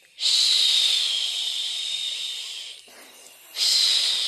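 Google Assistant playing a shushing 'shh' sleep sound in answer to a request for a lullaby: two long shushes, the second starting a little before four seconds in.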